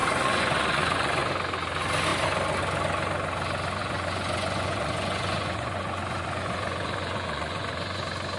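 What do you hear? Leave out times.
Sonalika tractor's diesel engine running under load as it pulls a trailer heaped with soil up a dirt ramp.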